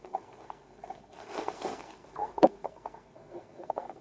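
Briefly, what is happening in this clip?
Hands handling a hard plastic popcorn-box toy playset as it is opened, with rustling plastic wrap and many light plastic clicks and taps.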